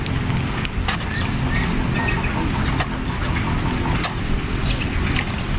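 Wind buffeting the microphone: a loud, steady low rumble, with a few sharp clicks scattered through it.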